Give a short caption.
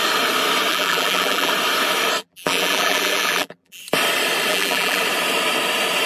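Gas blowtorch flame hissing steadily while it heats a brass joint for soldering, in several spells that start and stop abruptly.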